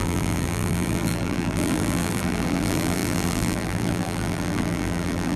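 Reciprocating horizontal band saw for wood running steadily as a wooden block passes through its cutting head and out along its conveyor: a continuous machine hum with two steady low tones.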